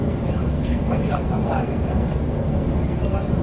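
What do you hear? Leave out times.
Steady low rumble of a motor coach travelling at road speed, engine and tyre noise heard inside the passenger cabin.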